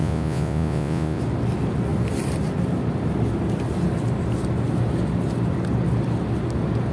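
Steady low rumble of waterfront background noise, with no distinct events.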